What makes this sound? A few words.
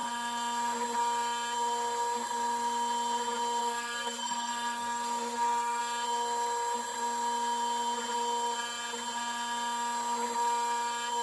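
CNC router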